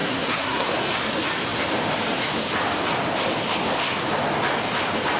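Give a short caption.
Packaging machinery running in a factory hall: a loud, steady din with constant irregular clattering.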